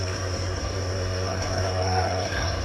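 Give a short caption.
Black howler monkeys roaring at dawn, out of sight.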